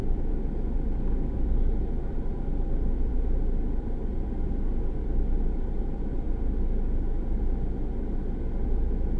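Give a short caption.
Car driving along a village road, heard through a dashcam inside the cabin: a steady low rumble of engine and tyres.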